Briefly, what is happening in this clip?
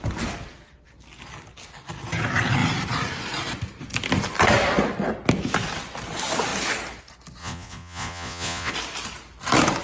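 Cardboard boxes being opened by hand: tape pulled off, flaps scraped and folded back, and the cardboard rustling. Scattered knocks and thunks come as the boxes are handled.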